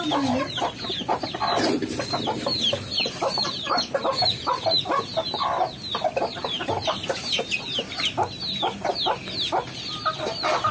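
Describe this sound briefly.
Free-range local chickens: hens clucking.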